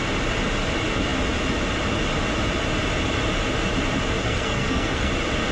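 Steady cockpit noise of an Embraer Phenom 300E taxiing slowly with its two rear-mounted turbofans at idle, an even hiss over a low rumble that does not change.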